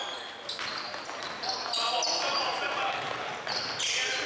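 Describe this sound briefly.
Basketball game on a hardwood gym floor: sneakers squeaking in short, high squeals, the ball bouncing, and voices calling out, all echoing in the hall.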